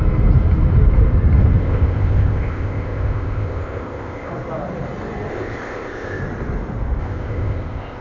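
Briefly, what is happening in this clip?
Busy city street ambience: passers-by talking and road traffic.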